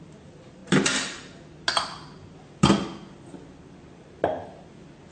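Small dishes clinking four times as they are handled, each knock ringing briefly.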